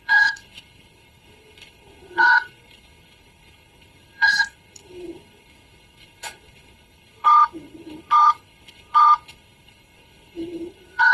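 Keypad tones of a Sendo S360 mobile phone: seven short two-note telephone-dialing beeps as keys are pressed one at a time, the pitch pair changing from key to key, with three coming in quick succession about seven and a half seconds in. Faint knocks and one sharp click sound between the beeps.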